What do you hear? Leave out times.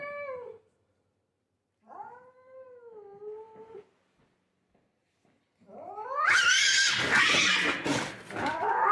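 Cats caterwauling at each other: two drawn-out, wavering yowls.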